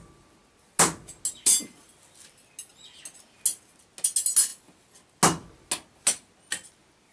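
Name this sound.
hammer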